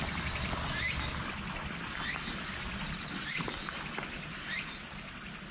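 Insects singing faintly: a steady high-pitched trill that breaks off briefly near the middle and stops near the end, over a short rising call repeated about once a second.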